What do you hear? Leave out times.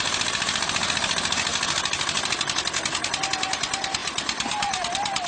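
Tractor engine chugging in a fast, even beat of exhaust pulses, labouring as it hauls a loaded trailer with its front wheels lifting.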